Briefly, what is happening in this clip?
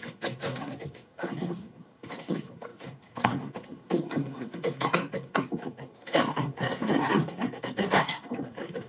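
Chisel scraping and paring wood out of a saw-cut groove, curling off shavings in a quick, irregular run of short scraping strokes.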